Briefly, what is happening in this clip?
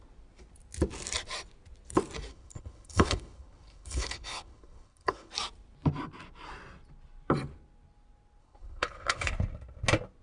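Food-preparation handling: a knife cutting on a wooden board and grilled sausages handled on a metal tray, as a string of irregular separate strokes and scrapes.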